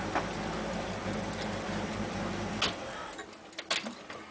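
Port inboard engine of a 28-foot Tollycraft running steadily, then shutting off: a sharp loud click about three seconds in, and the engine's drone dies away. A couple more switch clicks at the helm panel follow about a second later.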